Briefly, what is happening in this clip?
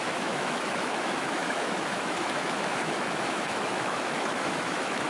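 Creek water rushing steadily, an even unbroken wash of sound.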